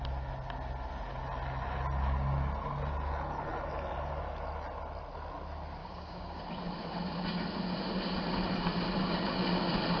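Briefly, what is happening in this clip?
Model railway train running on garden track.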